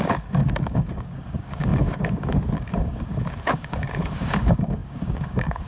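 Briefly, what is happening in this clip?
Strong gusty wind buffeting the microphone: a heavy, uneven low rumble that swells and dips, with scattered sharp knocks.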